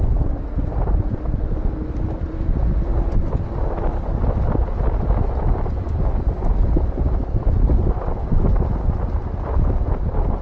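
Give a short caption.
Wind buffeting the camera microphone as an electric mountain bike rides fast along a paved trail, with a faint steady whine from the bike that rises slightly in pitch at times.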